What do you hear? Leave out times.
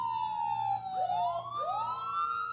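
Emergency siren in a slow wail. Each cycle rises quickly, holds briefly.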